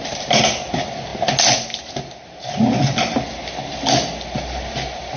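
Scissors slitting packing tape along the seam of a cardboard box: a few sharp cracks as the blades cut and the tape splits, with crinkling of tape and cardboard between them.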